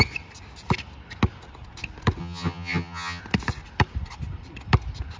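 Basketball being dribbled on a hard court in play: a run of sharp, uneven bounces, about two a second.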